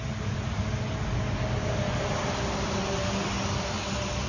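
A vehicle running, heard as a steady engine hum under a rushing hiss that swells about two seconds in and eases a little near the end.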